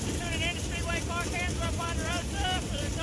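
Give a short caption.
Dirt late model race car engines rumbling steadily as the field rolls on the track, with a man talking over them.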